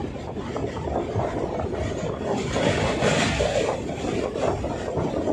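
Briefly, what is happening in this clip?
A train running across a steel truss rail bridge, heard from inside the coach: a steady rumble and clatter of wheels on the rails.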